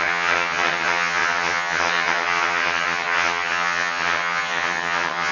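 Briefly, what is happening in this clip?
Small audience applauding.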